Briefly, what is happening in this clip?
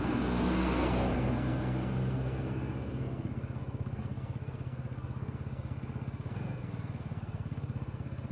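Motor scooter engine idling steadily while stopped.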